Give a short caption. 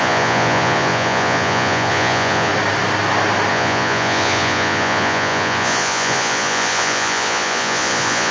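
Linear resistance seam welding machine running as its wheel electrodes weld along a stainless steel tank shell: a steady low hum over a broad hiss.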